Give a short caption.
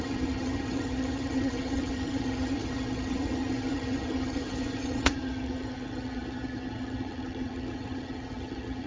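TIG welder's steady electrical hum.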